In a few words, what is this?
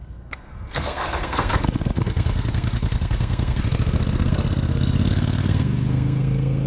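ATV engine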